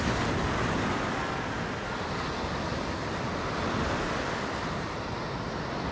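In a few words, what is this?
ocean surf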